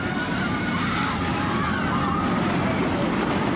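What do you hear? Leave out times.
Steel roller coaster train running along its track overhead: a steady rumble and rush.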